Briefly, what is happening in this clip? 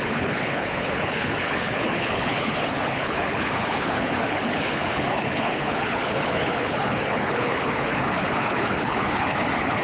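Shallow mountain creek running over rocks: a steady, even rush of water.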